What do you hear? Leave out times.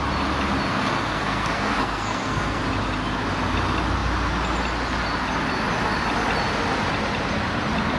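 Narrow-gauge Bogestra tram railcar (M type) running on the track, a steady rolling rumble of wheels on rails.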